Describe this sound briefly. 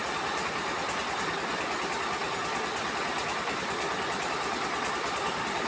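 Mobile rice mill running: a single-cylinder stationary diesel engine drives the belted rice huller and polisher in a loud, steady mechanical din, with a fast low pulsing underneath.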